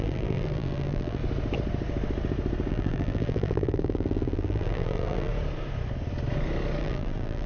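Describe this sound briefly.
KTM 390 Adventure's single-cylinder engine running under way on a dirt road, its pitch rising and falling with the throttle.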